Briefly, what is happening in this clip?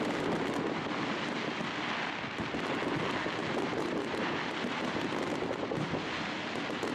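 Mascletà aérea fireworks overhead.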